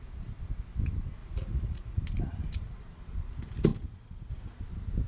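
Metal hand tools, including locking pliers, clicking and clinking as they are handled, with one louder sharp click just before four seconds in.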